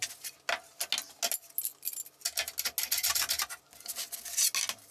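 Light knocks, scrapes and metallic clinks as 12 mm MDF panels are slid and set down on a workbench and metal clamps are handled, in a quick irregular run of short clicks.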